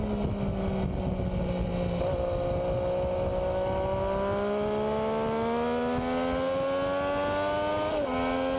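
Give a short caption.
Sport motorcycle engine at high revs, heard from on board at track pace.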